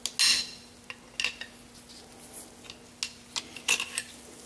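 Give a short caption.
Light metal clinks and ticks from handling a steel shoulder bolt and steel grinder-frame parts.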